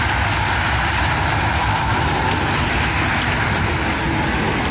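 Steady rain, an even hiss with a few faint scattered ticks.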